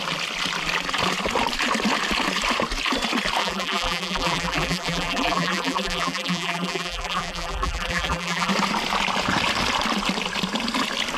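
Water and freshwater shrimp pouring out of the neck of a large plastic water jug, a steady splashing pour that tapers off near the end as the jug empties.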